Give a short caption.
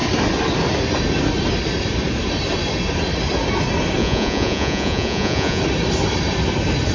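Norfolk Southern freight cars rolling past at close range.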